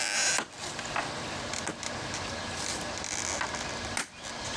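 Plastic aftermarket grille being pressed into a Mustang bumper cover: plastic scraping at the start, then several sharp snaps as its clips seat in the brackets, the loudest near the end.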